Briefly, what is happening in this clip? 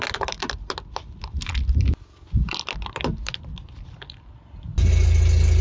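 A car tyre rolling over and crushing small objects.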